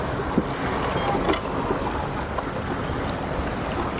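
Steady wind noise on the microphone over the wash of sea surf, with a couple of light clicks about one and a half seconds in.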